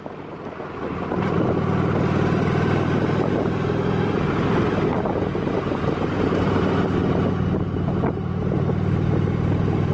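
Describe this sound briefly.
Honda Shadow V-twin motorcycle engine running under way on a rough dirt road.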